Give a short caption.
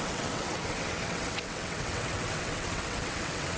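Steady rushing of water pouring down a concrete spillway into a river, an even noise without pauses.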